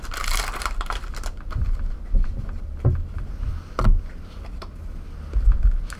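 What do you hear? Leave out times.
Trading cards and a foil pack wrapper handled by hand.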